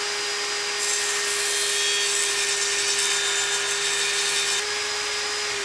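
Table saw running with a steady whine, cutting through wood from about a second in until near the end, which adds a harsh sawing hiss; the motor cuts off just before the end.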